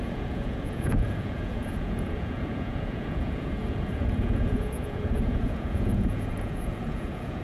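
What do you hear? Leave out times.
Road noise inside a moving car's cabin at highway speed: a steady rumble of tyres and engine.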